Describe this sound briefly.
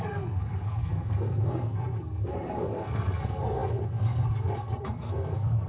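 Lions fighting at close quarters, growling and roaring loudly and without a break.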